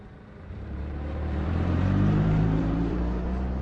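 A car's engine running as the car moves close by. It grows steadily louder to a peak a little past halfway, then eases off.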